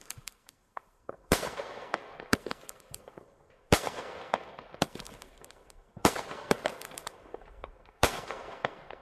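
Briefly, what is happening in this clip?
A small Pyroland King Brudi nine-shot consumer firework battery (cake) firing.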